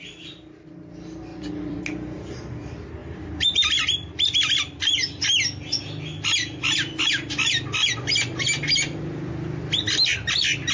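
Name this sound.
myna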